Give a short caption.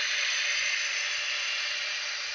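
HO-scale model train of four Chessie System diesel locomotives and loaded coal hoppers running past: a steady high whine over a rolling hiss.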